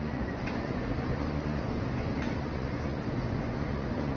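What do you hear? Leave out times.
Steady low rumble of distant city traffic heard from high above the streets, with a few faint ticks.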